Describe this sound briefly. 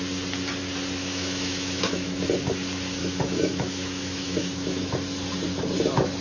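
Blanched, still-wet greens hitting hot oil in a wok.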